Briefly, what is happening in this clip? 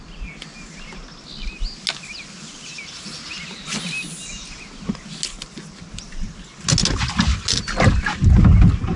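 Scattered knocks and clicks of handling in a small fishing boat.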